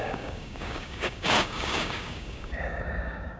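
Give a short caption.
A person sniffing sharply through the nose a few times.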